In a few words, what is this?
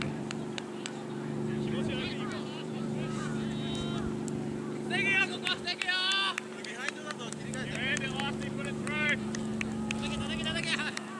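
shouting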